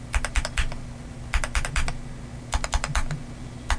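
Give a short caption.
Typing on a WhiteFox Eclipse mechanical keyboard in its high-profile CNC case, with Gateron Milky Yellow linear switches and Cherry-profile dye-sub PBT keycaps.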